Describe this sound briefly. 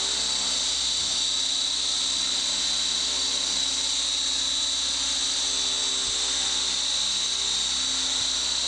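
Skyartec Wasp X3V flybarless electric RC helicopter hovering, its brushless motor and rotor giving a steady high-pitched whine.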